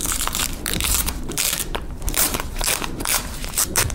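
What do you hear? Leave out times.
A thin plastic sheet coated in layers of dried paint being handled, crumpled and peeled apart close up.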